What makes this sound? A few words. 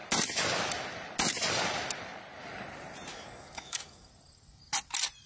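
shotgun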